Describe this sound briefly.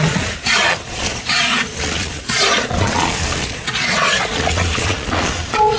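Long ladle stirring thick egg curry gravy in a large aluminium pot.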